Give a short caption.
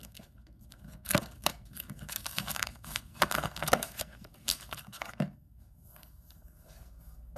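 Plastic blister pack of batteries being torn open by hand: irregular bursts of tearing and crinkling of the plastic and its backing, with sharp clicks as batteries are pushed out.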